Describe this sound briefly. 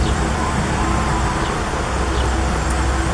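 Outdoor ambience: a faint, steady buzzing of insects over a low, continuous rumble.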